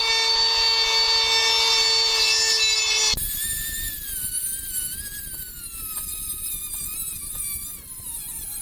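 Cut-off wheel running at a steady high whine, then from about three seconds in biting into the motorcycle's exhaust pipe, its pitch wavering and sagging under the load of the cut.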